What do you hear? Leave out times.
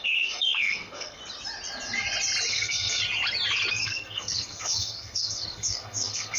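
Songbirds of several kinds chirping and singing at once, a dense chorus of quick, high, repeated notes and short trills overlapping throughout.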